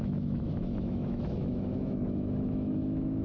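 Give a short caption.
Yamaha sports motorcycle's engine heard from on board while riding along a road, the engine note rising and falling with the throttle.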